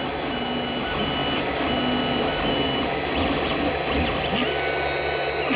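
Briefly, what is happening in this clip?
FDM 3D printer running a print: its stepper motors whine in short stretches that change pitch as the print head moves, over a steady fan hiss, with a few faint clicks.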